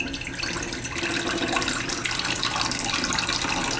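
Tap water pouring in a stream into a steel bowl of rice, filling it with water so the rice can soak. The splashing grows louder over the first two seconds, then holds steady.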